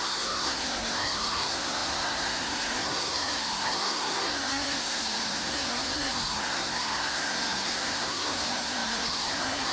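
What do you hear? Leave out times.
FPV quadcopter's brushless motors and propellers whining.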